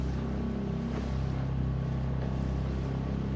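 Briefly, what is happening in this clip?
Outboard motor of a small fishing skiff running at a steady speed, a constant even drone, with the hush of water along the hull.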